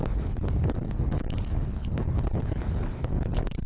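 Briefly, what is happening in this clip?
Heavy wind buffeting on a bicycle-mounted action camera's microphone while riding, with a rapid series of light ticks.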